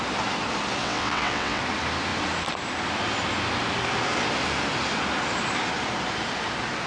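Steady hiss of rain and city traffic on wet roads, with one sharp click about two and a half seconds in.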